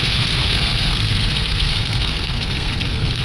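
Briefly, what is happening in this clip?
Car cabin noise while driving on a wet road in rain: a steady hiss of tyres on wet asphalt and rain on the windscreen over a low engine and road rumble.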